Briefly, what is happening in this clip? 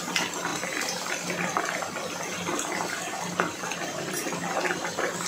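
Cutlets deep-frying in hot oil: a steady sizzle full of small crackles and pops.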